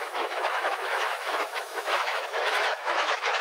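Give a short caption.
Seawater rushing and splashing in churning foam.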